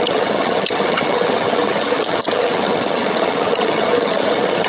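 Metal tweezers clicking against a mobile phone's frame and circuit board during disassembly: scattered small sharp clicks, the loudest about half a second in and another near the end, over a steady background hiss.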